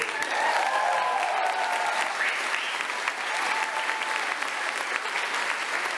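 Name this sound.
applause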